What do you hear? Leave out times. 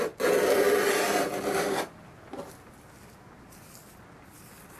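Carbide hand scraper dragged over a wooden panel, scraping off the old finish in flakes.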